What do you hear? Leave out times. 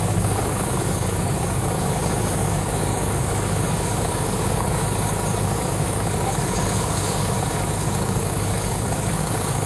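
Helicopter running steadily on the ground, a continuous low engine and rotor drone with a steady high whine.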